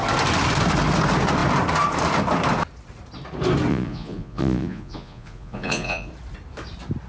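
Corrugated metal roller shutter rattling loudly as it is pulled up by hand, stopping suddenly about three seconds in. Quieter knocks and footsteps follow, with a brief high squeak near the end.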